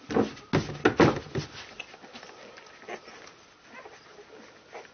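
English Springer Spaniel puppies, 11 days old, nursing on their mother, with faint small squeaks and nursing noises. About half a second in comes a burst of rustling and bumps lasting a second and a half, the loudest part.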